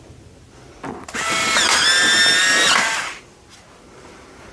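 Instant film camera taking a picture: a sharp shutter click, then its small motor whirring with a steady whine for about two seconds as it ejects the print, ending with another click.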